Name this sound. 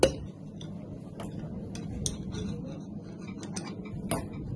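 hammer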